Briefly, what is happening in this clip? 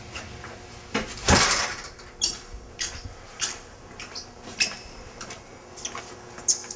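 A glass entry door pushed open on its push bar and a person walking in, with scattered clicks, knocks and squeaks of the door and footsteps.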